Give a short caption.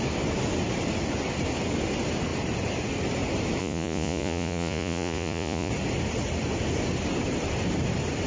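Canal water rushing out of a headworks outlet in a white, churning torrent, a steady full rush.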